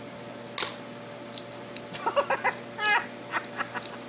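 A single sharp crack of an airsoft BB gun shot at a water balloon, about a second in. It is followed by a run of short, high-pitched calls.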